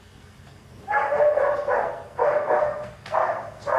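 A dog barking while held on a training table: after a quiet first second, about five loud barks in a quick run.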